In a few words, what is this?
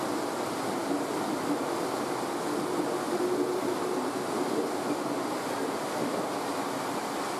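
rain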